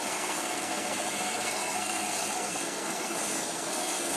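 Moped engines running steadily at low revs as the bikes roll slowly at a drag-racing start area.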